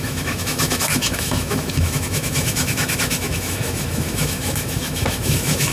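Bone folder rubbed back and forth over patterned paper, burnishing it down onto glued cardstock so it adheres. It makes a run of quick scratchy strokes, with a couple of sharper scrapes about a half and one and a half seconds in.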